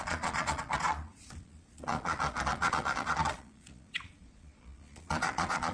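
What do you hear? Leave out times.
A coin scraping the coating off a paper scratch-off lottery ticket.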